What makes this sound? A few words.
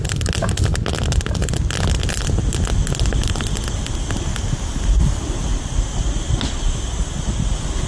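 campfire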